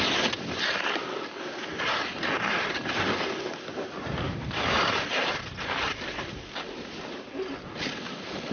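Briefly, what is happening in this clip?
Skis scraping over snow in a run of turns, the hiss swelling and fading with each turn, with wind rushing over the microphone.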